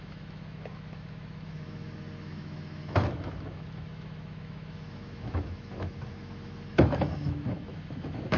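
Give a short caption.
Rear-loader garbage truck idling with a steady engine hum.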